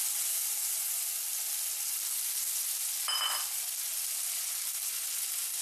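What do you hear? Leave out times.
Prawn masala sizzling in oil in a karahi as Malabar spinach seeds and potatoes are stirred in with a metal spatula.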